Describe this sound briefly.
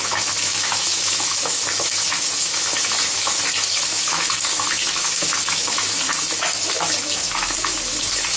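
Semolina-coated pomfret pieces deep-frying in a kadai of hot oil: a steady, dense sizzle with many small crackles and pops.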